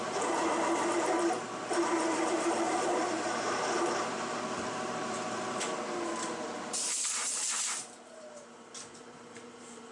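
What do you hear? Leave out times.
Large twist drill boring through a metal plate, with a steady whine from the machine and the cut.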